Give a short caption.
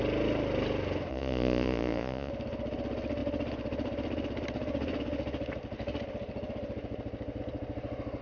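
Dual-sport motorcycle engine running under load.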